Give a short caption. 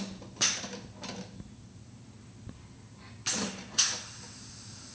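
Pneumatic strikers hammering the ceramic casting shell on a bronze-cast rock, chipping it away at random.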